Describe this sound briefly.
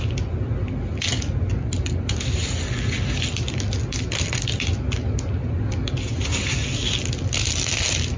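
Loose birdseed rustling and crunching on a paper plate as hands press and pat it onto a peanut-butter-coated cardboard tube, in short irregular scrapes.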